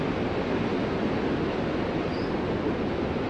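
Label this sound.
ocean waves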